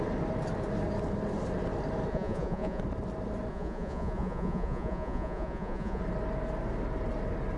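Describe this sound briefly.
Car ferry's engines running steadily, a deep rumble with a steady hum over it, as heard on the open vehicle deck while the ferry gets under way.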